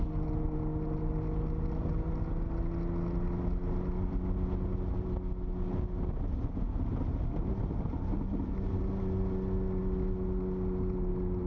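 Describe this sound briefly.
Porsche 930 Turbo's air-cooled turbocharged flat-six running hard on a race track, heard from inside the car over heavy wind and road noise.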